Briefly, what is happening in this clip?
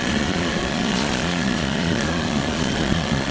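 Honda GX35 single-cylinder four-stroke outboard engine running steadily under way, with irregular bursts of water noise as the small pontoon boat crosses chop.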